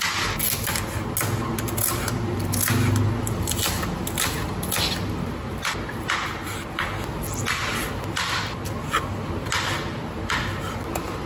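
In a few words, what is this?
knife chopping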